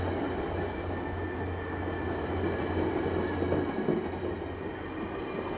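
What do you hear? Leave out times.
VIA Rail passenger train hauled by F40PH diesel locomotives passing.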